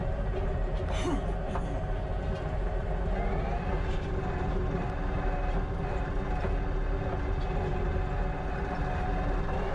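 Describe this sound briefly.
Kubota SVL95-2s compact track loader running and travelling, heard from inside the cab.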